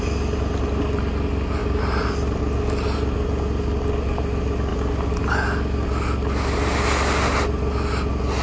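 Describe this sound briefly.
Suzuki V-Strom 650's V-twin engine running steadily at low revs as the bike rolls along a gravel track. Brief bursts of hiss come and go several times over it.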